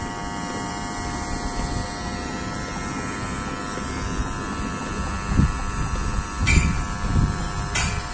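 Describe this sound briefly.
Nova NHT 1073 cordless beard and hair trimmer running: a steady electric buzz from its motor and blade.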